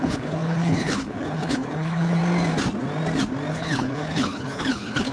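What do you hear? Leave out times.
Electric juicer motor running while carrot chunks and orange wedges are pushed into it, crunching as they are shredded.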